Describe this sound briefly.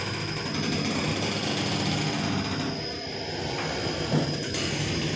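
6-inch soap plodder running with a steady machine drone and a thin high whine.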